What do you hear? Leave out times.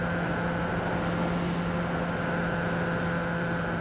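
Bixler 2 RC plane's electric motor and pusher propeller humming steadily in flight, heard from a camera on the plane's nose, with a hiss of air noise.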